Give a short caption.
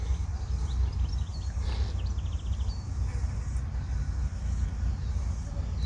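Outdoor field ambience: a steady low rumble with a few faint, scattered bird chirps and a couple of brief rustling clicks.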